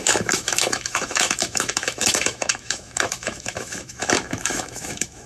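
Packaging bags crinkling as they are handled, in a rapid irregular run of crackles that thins out near the end.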